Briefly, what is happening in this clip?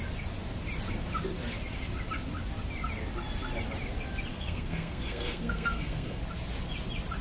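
Chinese Silkie chickens clucking, many short calls scattered throughout, over a low steady background rumble.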